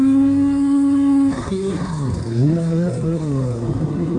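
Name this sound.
snowmobile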